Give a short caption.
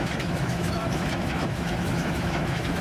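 Vintage threshing machine running steadily while being fed sheaves: a constant low hum under a dense, even rattle of its working parts.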